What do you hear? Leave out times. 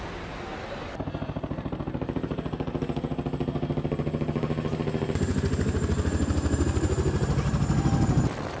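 Steady helicopter engine and rotor noise.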